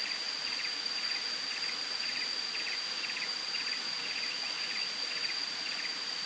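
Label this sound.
insect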